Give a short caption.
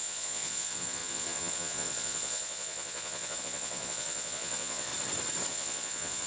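Boeing CH-47 Chinook tandem-rotor helicopter running, its twin turbine engines giving a steady high whine over a loud, continuous rush of rotor and engine noise.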